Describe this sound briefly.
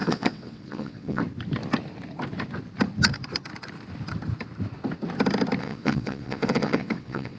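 Scattered small clicks and knocks from a baitcasting rod and reel being handled in a plastic kayak, over a low wash of water and wind.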